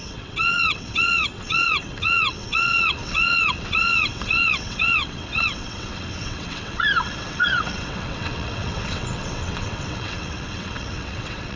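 An animal calling in forest: a run of about nine arched, rising-then-falling calls, roughly two a second, then two shorter notes a couple of seconds later, over a steady background hiss.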